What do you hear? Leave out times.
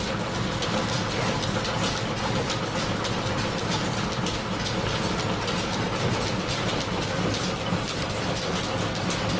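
Belt-driven milling machine cutting gear teeth, run from overhead line shafting, pulleys and flat belts, with a steady mechanical clatter of fine, rapid ticks.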